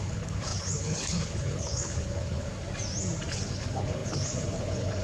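High, short chirping calls, repeated about once a second, over a steady low rumble.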